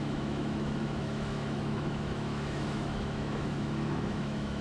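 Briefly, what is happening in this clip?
Single outboard motor on a small boat running steadily at cruising speed: an even, loud hum, with rushing water and wind over it.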